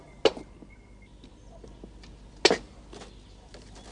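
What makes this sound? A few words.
knock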